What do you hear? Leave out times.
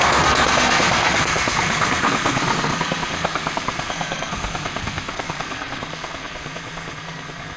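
A small open vintage vehicle drives past.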